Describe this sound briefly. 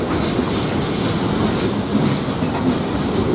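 Freight cars (open-top hoppers and covered hoppers) rolling steadily past close by: a continuous rumble of steel wheels on rail, with scattered clicks as the wheels cross the rail joints.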